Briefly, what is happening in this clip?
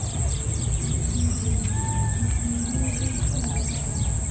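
Outdoor ambience: birds chirping in many short falling notes over a steady high whine and a low rumble of wind and background noise. No elephant calls stand out.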